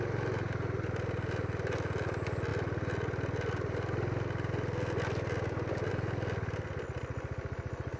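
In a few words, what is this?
motorcycle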